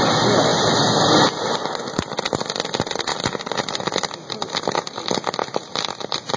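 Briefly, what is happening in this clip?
TNT Lightning Flash fountain firework hissing loudly as it sprays sparks.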